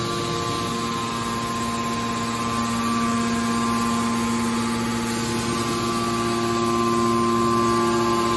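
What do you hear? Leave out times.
The hydraulic power unit of a scrap-metal baler running: an electric motor driving the hydraulic pump, giving a steady hum with a few constant tones.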